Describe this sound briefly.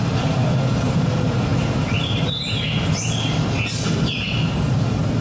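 Forest-ambience soundscape.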